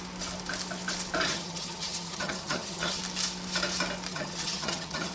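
Onions and garlic sizzling in a pan while tomato paste is stirred into them, a spoon scraping the pan in irregular strokes. A steady low hum runs underneath.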